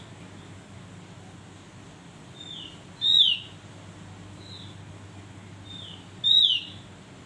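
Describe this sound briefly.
Javan grey-throated white-eye (opior jawa) calling.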